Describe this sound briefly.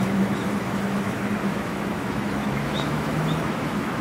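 Steady outdoor background noise with an even low hum, and a few faint, short bird chirps scattered through.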